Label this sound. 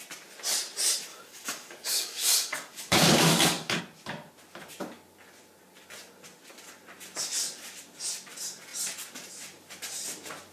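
heavy bag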